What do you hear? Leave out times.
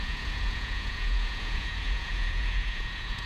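Racing kart engine running hard on track, its pitch rising and falling several times as the kart slows and accelerates through corners, over a steady low rumble.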